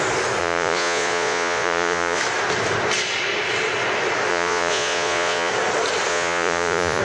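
Ice hockey play heard from rinkside: a steady scraping rush of skate blades on ice and rink noise, with a few sharp knocks of sticks and puck.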